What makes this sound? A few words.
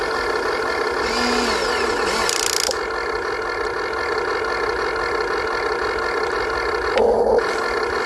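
RC excavator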